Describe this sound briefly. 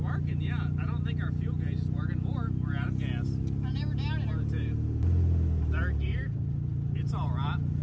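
1971 VW Beetle's air-cooled flat-four engine running as the car drives, rising and falling in pitch several times as it revs and shifts. It is heard partly inside the cabin and partly from outside as the car passes.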